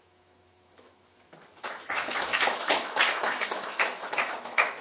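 A small audience applauding, starting about one and a half seconds in after a brief hush and dying away near the end.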